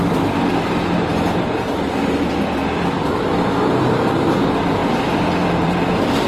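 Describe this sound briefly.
Mercedes-Benz Citaro G C2 articulated city bus idling while standing.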